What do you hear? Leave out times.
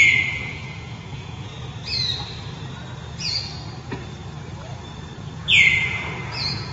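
Birds calling.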